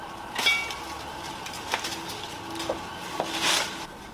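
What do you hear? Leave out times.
Ivy (Hedera) being pulled off a brick wall: irregular snaps and crackles of its stems, with rustling of the leaves and a longer rustle near the two-thirds mark.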